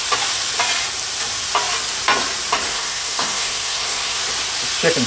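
Chicken and vegetables sizzling on a Blackstone flat-top griddle, with a steady frying hiss. Metal spatulas scrape and tap against the steel griddle top again and again as the food is stirred.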